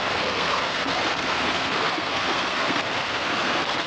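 Shallow rocky stream rushing over stones and a small cascade: a steady, even rush of water.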